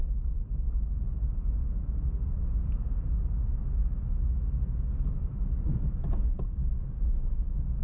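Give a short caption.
A car driving along town streets: a steady low rumble of engine and road noise.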